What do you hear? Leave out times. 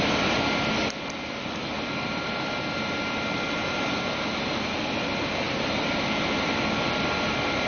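Double-twist wire bunching machine (1000 type) running at speed.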